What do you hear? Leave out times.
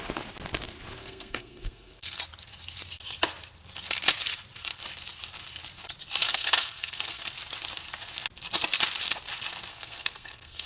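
Dyed gym chalk blocks crushed and crumbled between the hands.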